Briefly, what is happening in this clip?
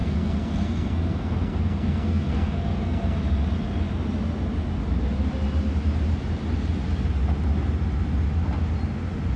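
Heavy diesel excavator engines running steadily under load with a deep drone, with a couple of sharp metallic knocks from the digging.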